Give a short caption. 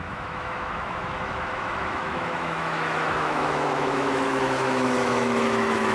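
Volvo FH semi-truck approaching on the road: diesel engine hum and tyre noise growing steadily louder.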